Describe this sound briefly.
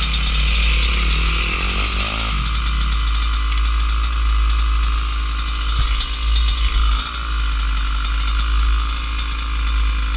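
Off-road motorcycle engines running and revving.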